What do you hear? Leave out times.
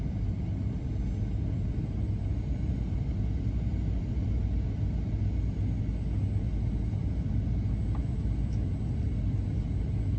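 Cabin noise inside a Boeing 737-900ER airliner: a steady low rumble of its two CFM56 jet engines and the airflow over the fuselage.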